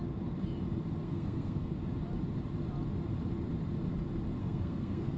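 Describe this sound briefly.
Steady cabin noise inside a Boeing 767-300 airliner descending on approach: a low, even rumble of engines and airflow, with a faint steady hum.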